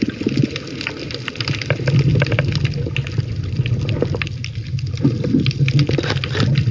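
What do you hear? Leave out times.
Water sound picked up by a submerged camera: a muffled, steady underwater rumble with bubbling and many small clicks and crackles.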